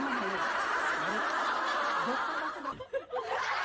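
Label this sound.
audience laughter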